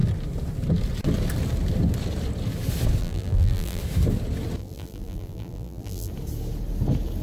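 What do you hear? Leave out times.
Cabin sound of a SsangYong Rexton Sports Khan pickup on the move: a steady engine and road hum, with scattered sharp taps.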